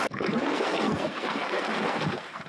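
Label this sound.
wading water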